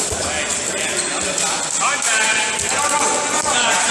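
Wrestlers' feet and bodies thudding on the mat as they grapple into a takedown, several short knocks. Voices call out from about two seconds in, sounding through a large hall.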